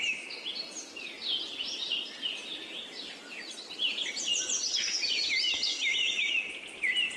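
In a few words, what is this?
birds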